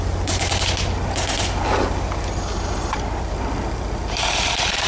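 Airsoft guns firing full-auto bursts of rapid clicks: two short bursts in the first second and a half, a single shot about three seconds in, and a longer, louder burst near the end.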